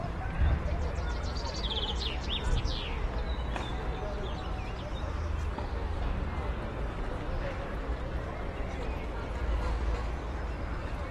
15:25 Brno, Lužánky
(remote microphone: AOM5024/ IQAudio/ RasPi2)